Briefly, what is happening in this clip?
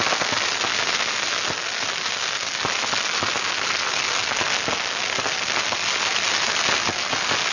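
Long hanging strings of red Chinese firecrackers exploding together in a dense, unbroken rattle of rapid small bangs.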